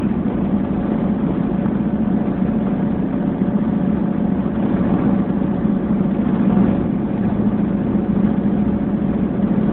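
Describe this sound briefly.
1984 Ford F-250's 6.9-litre diesel V8 running steadily while the truck drives, heard from inside the cab, with tyre and road noise from the rough chip-sealed road.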